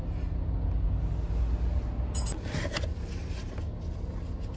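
Steady low hum with a few light clicks and rubbing sounds, the clearest about two and a half and three seconds in.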